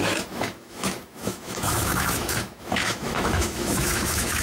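Nylon paracord rustling and scraping as it is pulled out of a conquistador-weave bracelet, the weave coming apart in a few seconds. A faint run of rasps and small clicks.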